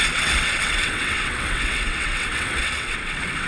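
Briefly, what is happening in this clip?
Wind rushing over an action camera's microphone and skis hissing over snow during a fast downhill run.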